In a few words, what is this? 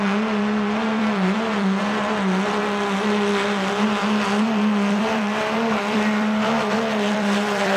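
diesel truck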